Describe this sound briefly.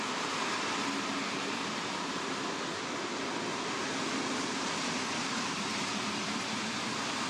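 Locomotive-hauled passenger train of CFR coaches running along a station platform.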